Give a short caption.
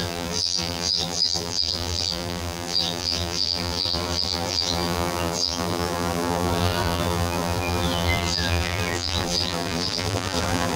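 Countryside ambience.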